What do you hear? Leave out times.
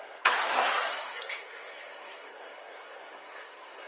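Springfield Armory 1911-pattern semi-automatic pistol firing.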